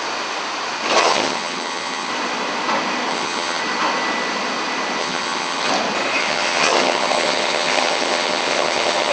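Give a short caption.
Automated pallet-handling machinery running: a steady mechanical rumble and hiss with a faint high whine, broken by a few sharp clanks.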